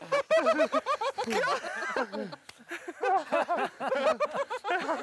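Several men's voices shouting and laughing over one another, the words unclear.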